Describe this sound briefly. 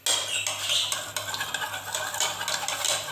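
Metal spoon beating two raw eggs in a bowl: two single knocks.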